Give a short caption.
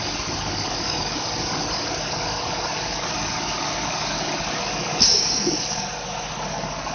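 Vacuum pump of a vacuum emulsifying mixer running steadily.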